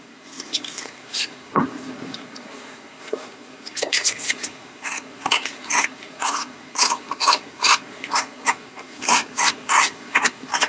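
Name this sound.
ink scraper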